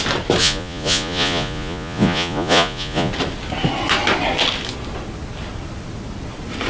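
Light, scattered knocks and clicks of tools being handled on the top of a cedar stump, with a last knock near the end as a bullet level is set down on the wood.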